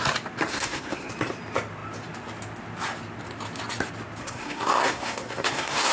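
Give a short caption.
Cardboard gift box being handled and opened, with scattered taps and rustles of the flaps.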